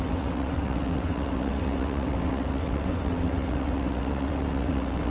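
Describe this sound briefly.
Komatsu PC200 hydraulic excavator's diesel engine running steadily under load as its bucket works against a steel hopper tower.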